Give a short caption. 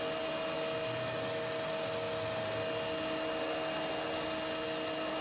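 1989 Fadal VMC 6030 vertical machining center running under power: a steady machine noise of motors, pumps and fans with several held tones.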